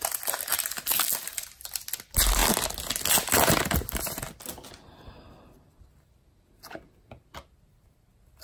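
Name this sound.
card pack wrapper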